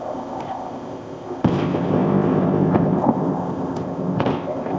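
Aerial firework shells bursting: a sharp bang about one and a half seconds in, the loudest, and another about four seconds in, with smaller reports between, each followed by a long rolling rumble.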